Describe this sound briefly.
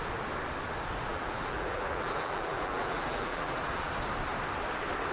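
Boeing 787-10 Dreamliner on final approach.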